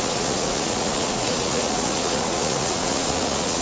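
Heavy rain falling, a steady, even hiss with no breaks.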